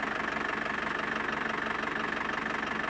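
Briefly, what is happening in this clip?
New Holland LM5040 telehandler's diesel engine idling steadily.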